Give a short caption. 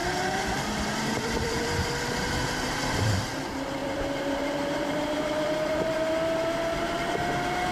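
Whine of a converted Razor MX400 mini bike's 48-volt, 2 kW electric motor under way.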